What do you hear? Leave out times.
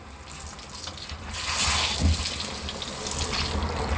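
Hot oil sizzling in a frying pan as a tortilla is given a quick dip, turned and lifted out with metal tongs, softening it without browning.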